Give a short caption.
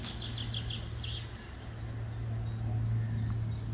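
Small birds singing.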